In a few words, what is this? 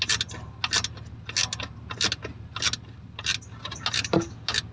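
clicks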